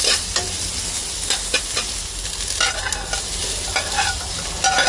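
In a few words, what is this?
frying food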